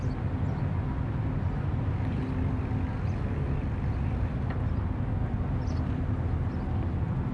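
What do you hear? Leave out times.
Bicycle ride ambience: a steady low rumble of the ride and nearby road traffic, with scattered small clicks.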